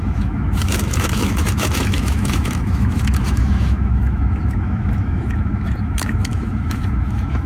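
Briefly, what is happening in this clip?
A French bulldog–pug mix crunching fresh garden peas.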